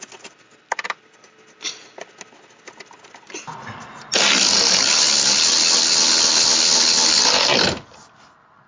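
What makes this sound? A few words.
impact driver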